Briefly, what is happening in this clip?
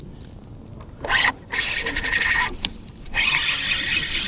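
Spinning fishing reel giving a rapid clicking whir in three bursts.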